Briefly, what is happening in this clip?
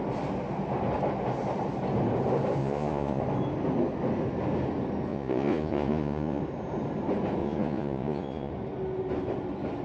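Unrefurbished JR East E231-series commuter train running and braking into a station, heard from inside the car.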